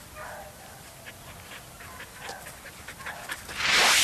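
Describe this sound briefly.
A dog whines softly a few times while a car door.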